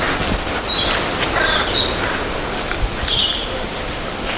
Part of the Sounds of the Neolithic SDRLP project funded by The Heritage Lottery Fund and WDDC.